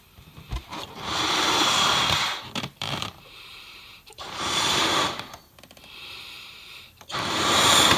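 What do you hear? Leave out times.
A person blowing up a rubber balloon by mouth.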